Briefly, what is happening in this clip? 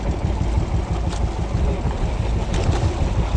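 Wind buffeting the microphone at sea, a steady rough rumble, with waves in the background.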